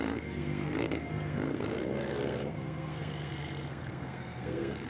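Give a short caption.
Off-road racing engines revving hard, their pitch climbing and dropping over and over through the gears, with several engines overlapping.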